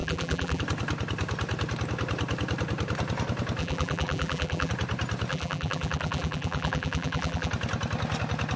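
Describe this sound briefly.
Single-cylinder diesel engine of a two-wheel hand tractor chugging steadily as its cage wheels work through a muddy rice paddy.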